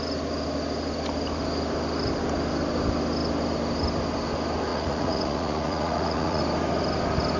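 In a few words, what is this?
insect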